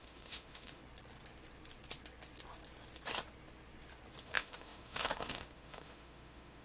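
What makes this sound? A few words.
foil wrapper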